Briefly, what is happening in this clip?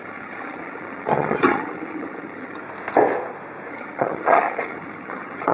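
A chef's knife cutting through a sandwich and knocking down onto a plastic cutting board.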